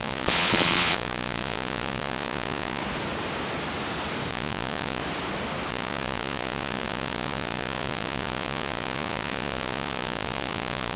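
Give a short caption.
Steady rushing cockpit noise of a 1946 Aeronca 7AC Champ in flight, engine and airflow blended into an even rush with no distinct engine note.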